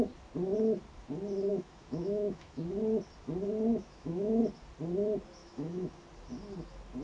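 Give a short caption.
Pigeon cooing.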